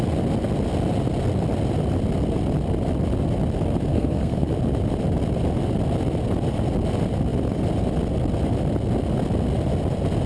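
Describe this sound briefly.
Porsche 944 Turbo's turbocharged four-cylinder engine accelerating.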